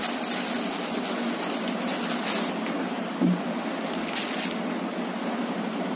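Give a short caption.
Plastic and foil food packets crinkling and rustling as they are handled and opened, over a steady background hiss.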